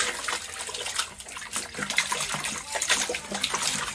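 Running water splashing over a soapy sneaker as it is rinsed clean, with irregular splashes throughout.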